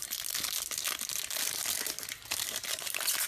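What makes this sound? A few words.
booster pack wrapper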